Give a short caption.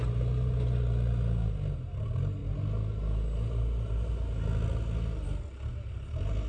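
JCB 3DX backhoe loader diesel engines working under load, revving up and down as the loader buckets dig and lift mud.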